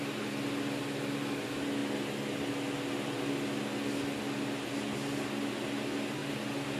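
Steady low mechanical hum with a hiss over it, from a running household appliance.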